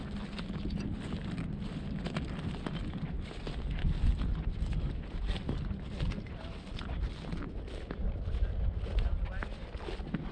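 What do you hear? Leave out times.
Footsteps crunching over shell-strewn sand and marsh grass: a dense, irregular run of crisp crunches and crackles.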